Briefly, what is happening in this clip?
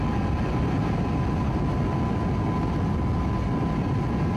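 Speedboat engines on the water.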